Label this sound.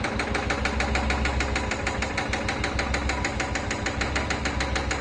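motorcycle engine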